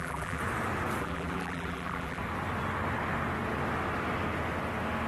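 Steady distant engine-like rumble with a hiss that swells slightly a few seconds in, and a few faint clicks in the first couple of seconds.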